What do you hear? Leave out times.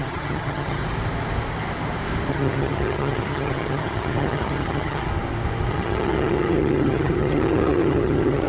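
Kintetsu 1021 series electric train running, with a steady rumble of wheels on rail.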